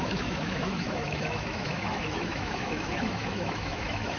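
Water trickling and running steadily in an aquarium tank.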